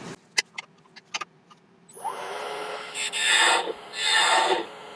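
A few light clicks, then a wood lathe starts about two seconds in with a steady motor whine. A gouge makes two short cuts across the end grain of a spinning ash blank, facing and cleaning up the end.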